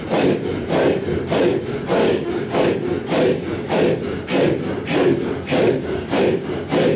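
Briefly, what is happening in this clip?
A large group of men chanting a Sufi breath dhikr in unison.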